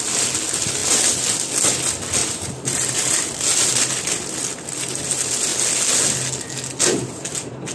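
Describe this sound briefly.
A thin clear plastic packaging bag crinkling and rustling irregularly as it is cut open with scissors and handled, and the folded cloth inside is pulled out.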